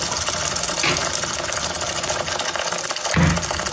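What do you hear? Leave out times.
Butter sizzling and foaming as it melts in hot caramelised sugar in a kadhai, a steady fine crackle.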